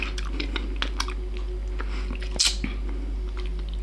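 Mouth sounds of sucking and chewing a hard salty-liquorice candy wheel: faint scattered wet clicks, with one sharp louder click about two and a half seconds in.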